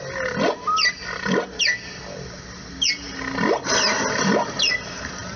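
A series of short squealing animal calls, each a quick upward sweep in pitch, about one a second, over a steady low hum.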